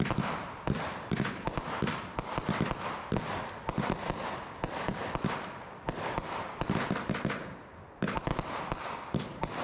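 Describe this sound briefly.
Consumer aerial firework cakes firing in a dense barrage.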